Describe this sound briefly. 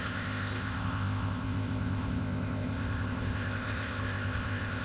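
Honda Grom's 125 cc single-cylinder engine running at a steady cruise, with wind rush over the microphone.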